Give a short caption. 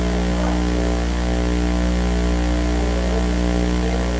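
Steady, low electrical mains hum with a slow, even throb.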